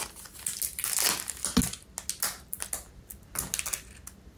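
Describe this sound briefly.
Foil Pokémon booster pack wrappers crinkling and tearing open as cards are handled.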